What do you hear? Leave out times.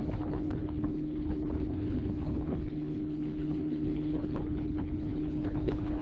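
Outboard motor of a small open motorboat running at speed with a steady hum, over the rush of water along the hull and wind buffeting the microphone. A few short knocks come through.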